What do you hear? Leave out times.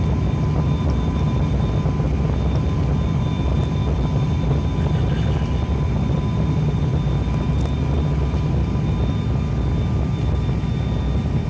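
Cabin noise inside an ATR 72-500 turboprop airliner on descent: a steady low rumble from its Pratt & Whitney PW127 turboprop engines and propellers, with a few thin steady tones above it.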